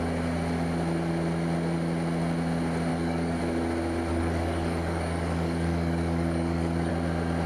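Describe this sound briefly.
de Havilland Canada DHC-6 Twin Otter's twin PT6A turboprop engines and propellers in flight: a steady propeller drone with a thin high turbine whine above it.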